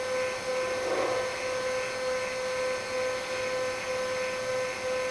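Steady electrical hum: one constant mid-pitched tone with fainter higher tones, over a background hiss.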